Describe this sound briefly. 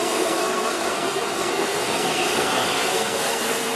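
Keihan 9000 series electric train pulling out along a platform, its VVVF inverter motors giving a whine of several tones that rises slowly in pitch as it gathers speed, over the rumble of wheels on rail.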